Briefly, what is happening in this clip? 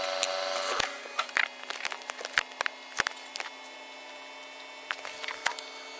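A motor hum whose whine rises slowly in pitch.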